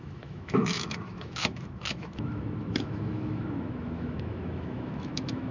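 A few sharp metal clinks and scrapes as the pin bolt comes off and the steel hydraulic cylinder is moved on the backhoe frame, mostly in the first three seconds, over a steady low hum.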